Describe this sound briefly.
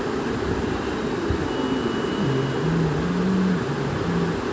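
Steady low background noise, like a fan or distant traffic, with no speech.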